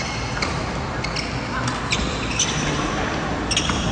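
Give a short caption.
Badminton rackets hitting shuttlecocks in rallies, a string of sharp irregular cracks, some with a short high ring, echoing in a large sports hall.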